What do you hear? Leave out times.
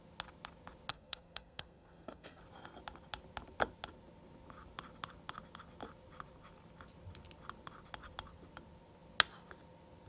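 A tiny utensil stirring and scraping in a small ceramic bowl, mixing flour into egg, in quick light clicks and taps.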